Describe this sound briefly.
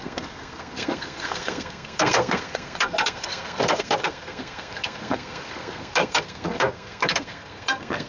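Hailstones striking a vehicle and the ground: irregular sharp knocks and clatters over a steady rush of wind.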